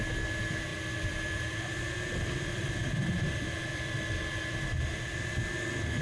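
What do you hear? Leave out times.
A steady motor whine runs on under wind buffeting the microphone.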